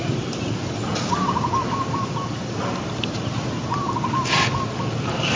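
A bird calling twice, about three seconds apart: each call is a short hooting note that wavers at its end.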